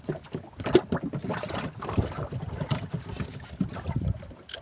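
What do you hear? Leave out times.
Small waves slapping and sloshing against the hull of a small open boat at sea, with wind on the microphone and frequent short knocks against the boat.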